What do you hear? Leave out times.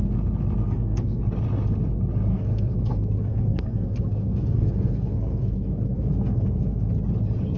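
Four-wheel-drive vehicle driving slowly along a soft dirt track, heard from inside the cabin.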